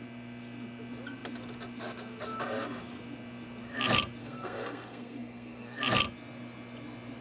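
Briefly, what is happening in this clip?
A desktop computer running, its fans and power supply giving a steady hum.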